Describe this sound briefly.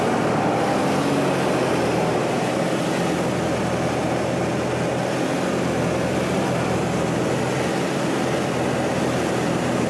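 Pitts biplane's engine and propeller in flight, a steady loud drone heard from inside the open cockpit.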